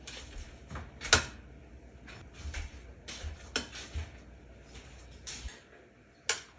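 Stainless steel bowls and a tumbler clinking and knocking as they are set down on a steel thali: a handful of short, sharp clinks spread out, the loudest about one and a half seconds in.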